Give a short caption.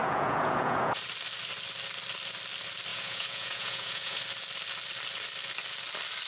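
Steak searing in a cast iron skillet.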